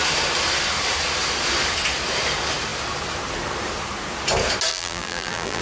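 Pencil scraping faintly and steadily across plywood as a metal T-square is slid slowly along the board's edge. A brief louder scrape and knock come near the end.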